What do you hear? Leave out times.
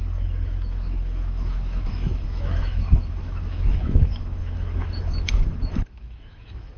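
Wind buffeting a bike-mounted camera's microphone over the rumble of bicycle tyres rolling on a towpath. There are several strong gusts early on.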